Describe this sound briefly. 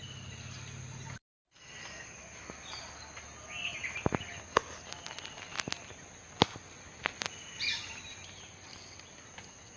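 Small birds chirping and calling over a steady high-pitched insect drone, all faint.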